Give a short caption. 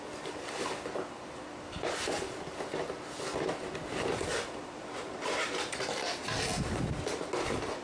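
Cardboard toy box and its plastic packaging handled and opened by hand.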